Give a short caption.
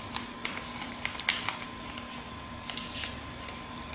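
A sheet of white A4 paper being folded and creased by hand for an origami boat.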